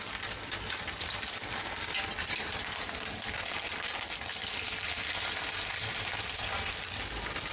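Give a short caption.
Egg omelette with sliced shallots sizzling in hot oil in a steel wok: a steady hiss with many small crackling pops.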